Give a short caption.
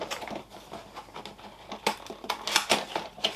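Small cardboard product box being opened by hand: flaps and tabs pulled free, with cardboard and paper scraping, rustling and clicking irregularly.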